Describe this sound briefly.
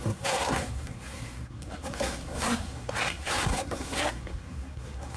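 Movement sounds from stick-fighting drills: a string of short rustles and swishes as a Kali stick is drawn and swung and feet shift on grass and dry leaves, over a low steady rumble.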